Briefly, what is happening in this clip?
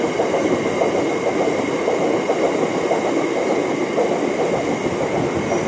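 Intermodal container freight train's wagons rolling past at speed, a steady loud rumble and rattle of steel wheels on the rails.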